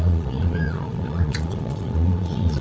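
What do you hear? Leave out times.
Close-up chewing and biting of raw leafy greens, with wet mouth sounds and small irregular clicks.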